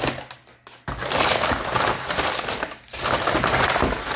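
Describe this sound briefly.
Paper takeout bag and food wrappers rustling and crinkling as items are pulled out.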